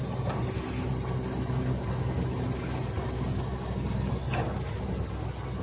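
Industrial automatic curtain hemming machine running steadily, its rollers feeding fabric, giving a constant low machine hum. A faint brief higher sound comes about half a second in and another about four and a half seconds in.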